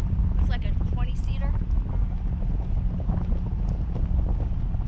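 Wind buffeting an action camera's microphone in flight on a parasail, a steady low rumble, with faint bits of a voice a second or two in.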